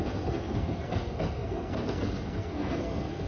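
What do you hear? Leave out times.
JR Kyushu 415-series electric train pulling into the platform, its wheels rumbling and rattling over the rails.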